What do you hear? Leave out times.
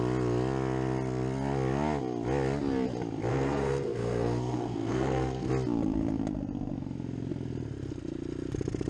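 Kawasaki KLX110 pit bike with a 143 cc big-bore kit, its single-cylinder four-stroke engine being ridden hard, revving up and down through the gears.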